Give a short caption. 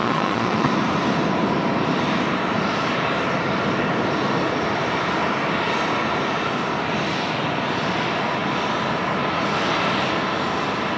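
Boeing 737-800's CFM56-7B turbofan engines at takeoff thrust during the takeoff roll: a steady rush of jet noise with a faint whine.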